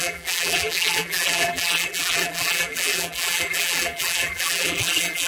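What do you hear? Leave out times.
Hacksaw cutting a clamped metal extrusion rail.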